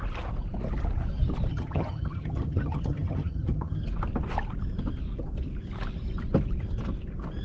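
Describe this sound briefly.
Wind on the microphone and water moving around a small open fishing boat.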